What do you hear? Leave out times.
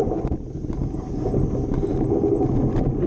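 Mountain bike ridden hard over rough dirt and rock trail: continuous rattling and knocking of the bike over the bumps, with tyre noise on the ground.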